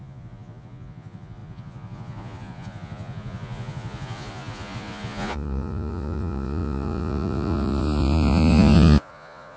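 Motorcycle engine running as the bike rides along, growing steadily louder for about nine seconds, then dropping suddenly to a fainter, more distant engine sound.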